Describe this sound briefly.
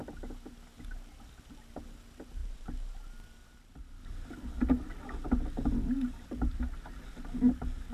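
Water sloshing and slapping against the hull of a Hobie Revolution 11 sailing kayak under way in light chop, with irregular knocks and thumps.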